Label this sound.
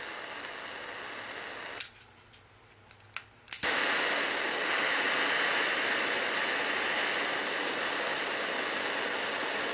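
butane torch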